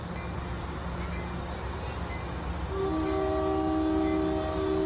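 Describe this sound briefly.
Amtrak Pacific Surfliner train rolling through the station with a steady low rumble.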